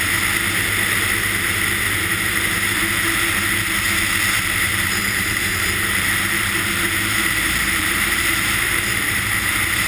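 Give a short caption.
Light aircraft engine running steadily in flight, one constant drone that holds its pitch throughout.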